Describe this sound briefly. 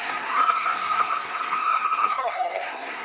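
Audience applauding steadily, with a few long, high held calls from the crowd.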